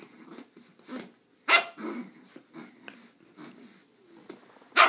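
Chihuahua puppy barking: two sharp yaps, about two seconds in and near the end, with softer low growling between them.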